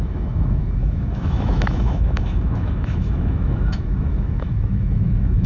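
Strong wind gusting at around 70 mph, a heavy steady low rumble, with a few sharp ticks scattered through it.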